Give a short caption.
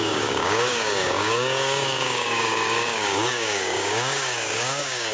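Gas chainsaw carving a block of red cedar, its engine revving up and down over and over as the bar cuts in and eases off.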